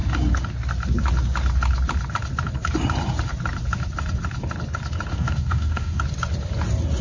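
A hand ratchet with a 5 mm Allen socket clicking in a quick, faint run as it snugs down the small bolts of a 7.3L Power Stroke injector-cup installer tool.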